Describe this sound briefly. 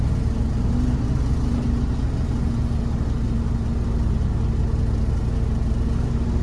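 Scania N230UB OmniCity bus's five-cylinder diesel engine running on the move, heard from inside the passenger cabin, its note rising and falling as the bus changes speed.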